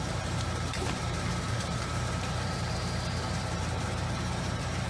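A steady low mechanical hum, with one sharp click about half a second in.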